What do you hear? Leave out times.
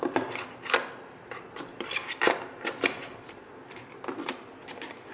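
Unboxing handling noise.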